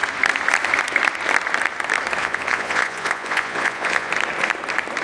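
Audience applauding: steady clapping from a small crowd, with the separate claps easy to pick out.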